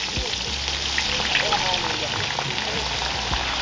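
Pieces of fish frying in a wide pan of hot oil over a wood fire: a steady sizzle with many small crackles as more pieces are lowered into the oil.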